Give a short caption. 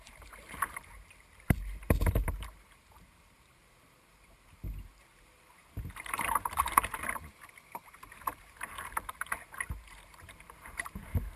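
Kayak being paddled down a shallow creek, heard from a camera on the bow deck: water splashing and swishing against the hull, with irregular low knocks and rumbles.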